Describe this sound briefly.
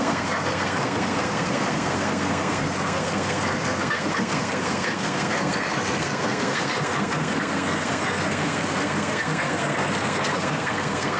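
McCloskey mobile crushing and screening plant running under load: a steady diesel engine drone with rock rattling and grinding through the feeder and crusher.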